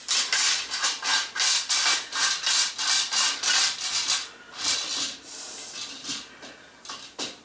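Spring-tension shower curtain rod being worked into place between the walls, with quick, repeated rubbing and scraping strokes for about four seconds, then a few fainter scrapes.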